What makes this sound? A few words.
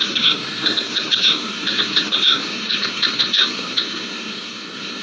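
bird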